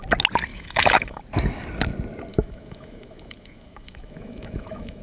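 Underwater sound picked up by a camera below the surface: several sharp clicks and knocks, with two short loud rushes of noise in the first half, the loudest a little over half a second in. After that comes a low, steady wash of water noise.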